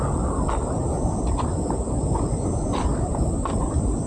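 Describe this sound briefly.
Outdoor insect ambience: a steady high-pitched drone of crickets over a low rumbling noise, with a few faint scattered bird chirps and clicks.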